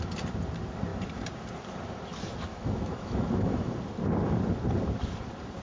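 A low rumbling noise that comes in uneven surges, growing louder in the second half and stopping suddenly at the very end.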